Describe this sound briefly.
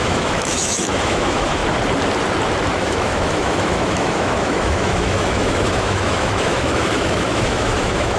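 Creek water rushing steadily over a shallow, stony riffle.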